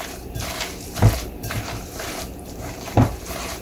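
Hands massaging salt into shredded zucchini in a glass bowl, with two dull thumps about two seconds apart, about a second in and near the end, as the pressing bumps the bowl against the countertop.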